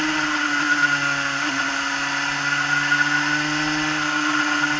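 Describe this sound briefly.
Superkart's two-stroke engine running at high revs, around 10,000 rpm, at a steady pace.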